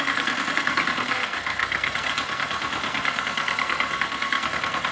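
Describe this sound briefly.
Satoh Beaver S370 compact tractor's engine running as the tractor comes closer, growing steadily louder.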